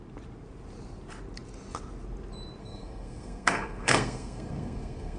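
Computer mouse clicks: a few faint ones, then two louder clicks half a second apart about two-thirds of the way in, over a low steady room hum.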